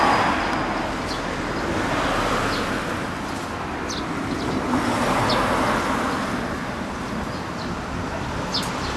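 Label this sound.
traffic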